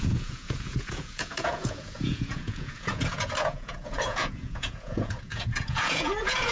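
Metal utensil clinking and scraping against a cooking pan: a string of sharp, uneven knocks that grows busier about two-thirds of the way through.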